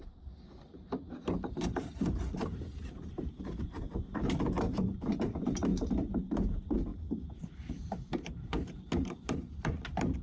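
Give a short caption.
Hammer knocking out old, broken-up cement.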